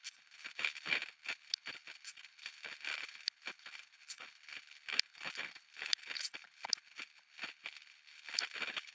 under the water (the water drops falling down into the pond)
Taipei City, Taiwan, 18 October 2012